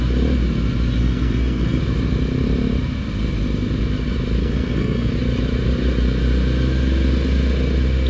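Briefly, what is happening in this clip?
Motorcycle engine heard from the rider's seat, running with a low rumble through city traffic.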